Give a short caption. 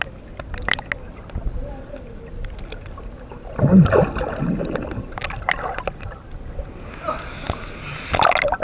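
Water splashing and sloshing around a waterproof action camera held at the surface of a river pool, with many sharp splashes.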